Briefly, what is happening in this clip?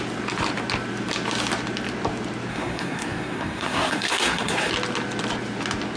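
Clear plastic zip-top bag being handled, crinkling with scattered sharp clicks and crackles as its zipper is worked.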